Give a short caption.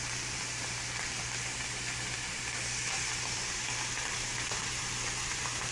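Crumbled longaniza sausage sizzling in a frying pan with a little oil.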